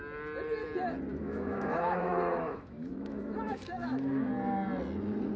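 Cattle mooing: several long, loud moos one after another, some overlapping.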